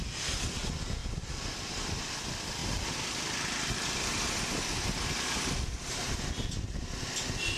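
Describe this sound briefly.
Riding a Suzuki Gixxer 250 motorcycle through town traffic.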